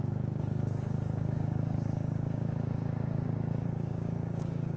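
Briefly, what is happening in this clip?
Motorcycle engine running steadily under throttle while being ridden.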